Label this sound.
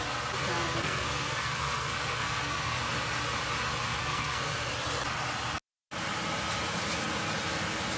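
strainer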